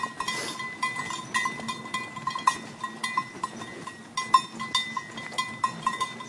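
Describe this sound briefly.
A bell on a walking team of oxen clanking in a quick, uneven rhythm, with light knocks and scraping underneath.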